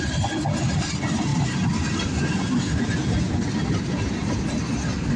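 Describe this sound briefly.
A CSX mixed freight train's cars rolling past at close range: a steady rumble of steel wheels on the rails.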